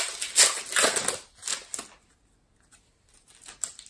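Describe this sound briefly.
A couple of soft knocks.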